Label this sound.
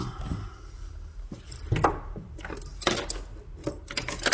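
wiring harness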